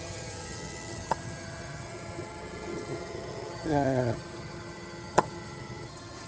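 Model airplanes flying overhead, their motors and propellers giving a steady, distant hum in several pitches at once. A short warbling sound comes about three and a half seconds in, and there are two sharp clicks, the louder one about five seconds in.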